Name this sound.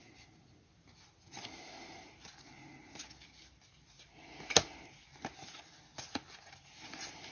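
booster pack wrapper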